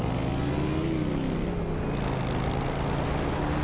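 Kawasaki Ninja sport bike's engine pulling away from a stop: the revs climb, drop at an upshift about a second in, then climb again. Wind rush runs underneath.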